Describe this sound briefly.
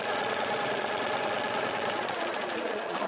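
Engine idling at about 1,200 to 1,400 rpm on the tachometer, a steady rapid firing rhythm.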